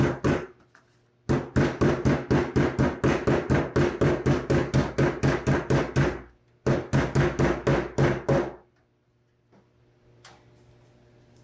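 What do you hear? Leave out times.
Claw hammer striking the edge of a sheet of metal on a wooden table.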